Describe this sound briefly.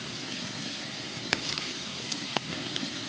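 Rain falling on forest leaves.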